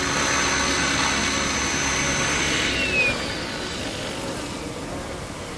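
Radio-controlled helicopter's motor and rotor whining steadily as it flies close by; about three seconds in the high whine drops in pitch and fades to a lower, quieter hum as the helicopter comes down onto its landing pad, rotor still turning.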